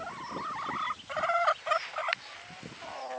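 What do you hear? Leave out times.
Flock of free-range hens clucking and calling on and off.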